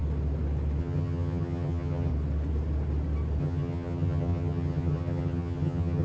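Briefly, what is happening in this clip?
John Deere 55 combine running steadily.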